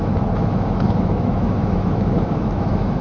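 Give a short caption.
A steady low rumble, with a few faint, scattered clicks of cats crunching dry kibble from plastic trays.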